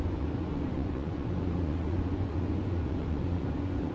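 A steady, low machine drone that runs without change, with no clear source named.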